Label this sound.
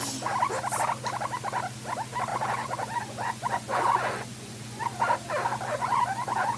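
guinea pig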